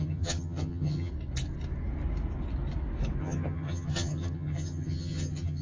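Truck engine idling, a steady low hum heard inside the cab, with scattered small sharp crackles from chewing and the plastic bag and gloves.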